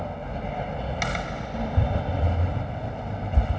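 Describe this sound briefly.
Microphone handling noise as a handheld mic is passed along.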